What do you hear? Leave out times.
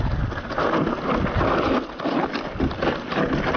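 Mountain bike descending a rough dirt and gravel trail, heard from a camera on the bike or rider: tyres crunching over stones and the bike rattling over bumps, in a dense, uneven noise full of knocks, with wind rumbling on the microphone.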